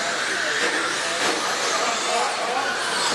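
Several radio-controlled dirt-oval race cars running in a pack, a steady whine of small electric motors and tyres on dirt. Voices sound in the background.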